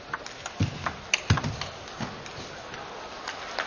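Table tennis ball struck back and forth in a rally: sharp clicks of the celluloid ball off the rubber paddles and the table, some with a low thud, irregularly spaced. The clicks stop after about two and a half seconds as the point ends.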